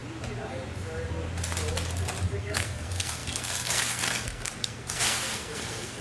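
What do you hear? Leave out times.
Foil wrapper of a trading-card tri-pack crinkling and tearing as it is opened and handled, in several short bursts, with occasional clicks of cards and packs being handled. A steady low hum runs underneath.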